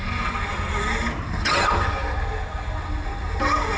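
Solo cello played with extended noise techniques: faint scraping and rubbing sounds on the instrument rather than pitched notes, with a brief louder swishing stroke about two seconds in and a shorter one near the end.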